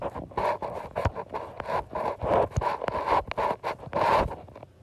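Handling noise from a phone: the microphone rubbing and bumping against clothing in a quick, irregular run of scratchy scrapes and knocks that stops near the end.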